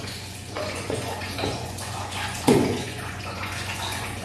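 Wet slopping and dripping of goat's-milk curd and whey as it is ladled from a tub into cheese moulds, with a sharp knock about two and a half seconds in, over a steady low hum.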